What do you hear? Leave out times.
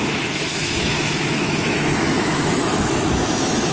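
Dash 8-400 twin turboprop taxiing, its engines and propellers running with a loud steady high whine over a broad rush.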